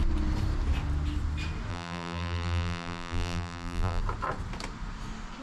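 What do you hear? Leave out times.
Scattered small clicks, taps and rattles of a motorcycle handlebar switch housing and its wires being handled and fitted back together.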